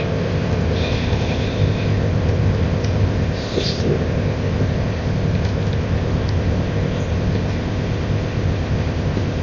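Steady low hum over a faint hiss. About three and a half seconds in there is a brief slurp of noodles, and a few faint clicks of a plastic fork against the cup are scattered through.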